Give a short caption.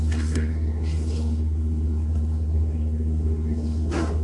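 A steady low hum throughout, with a few faint, brief rustles as crochet yarn and thread are handled.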